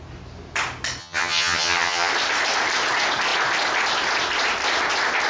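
Audience applauding: a few separate claps about half a second in, then steady applause.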